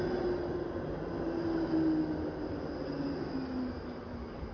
Sound effects > Vehicles
Tram sound
Tram, city